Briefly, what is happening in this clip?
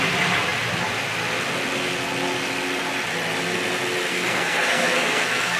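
Tri-ang Hornby OO-gauge model trains running together, among them a Hymek diesel hauling Freightliner wagons: a steady whirr of small electric motors and wheels over the track.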